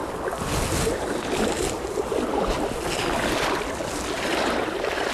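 Legs in thigh waders wading through a shallow chalk stream: water swishing around them in several soft surges over the steady rush of the current.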